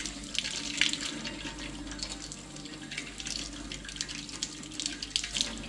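Water running from a tap and splashing, with irregular small spatters.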